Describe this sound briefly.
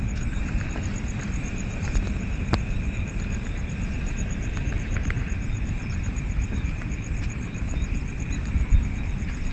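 Night insects such as crickets trilling steadily in chorus: a high, fast-pulsing trill over a lower continuous buzz.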